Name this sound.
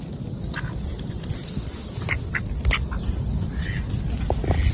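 duck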